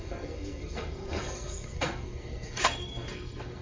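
Thrift-store background: a steady low hum with indistinct voices, and three short sharp knocks, the loudest about three quarters of the way through.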